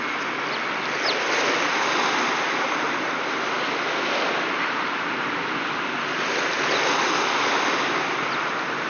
Bostanci emre yücelen sound recording binaural seagul seabirds crows waves relaxation